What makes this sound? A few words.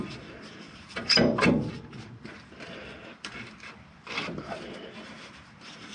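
brake caliper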